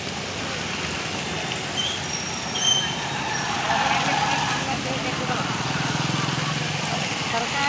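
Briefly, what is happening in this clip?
Street traffic with motorcycles and cars passing and people's voices in the background. A short high beep.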